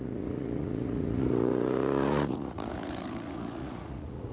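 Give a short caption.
Harley-Davidson Milwaukee-Eight 128-cubic-inch V-twin with a Feuling 521 cam, breathing through a Fullsac head pipe and S&S MK45 slip-on mufflers.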